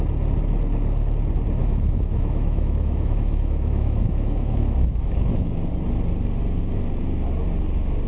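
Motor cruiser's engine running steadily at low speed, a loud low rumble.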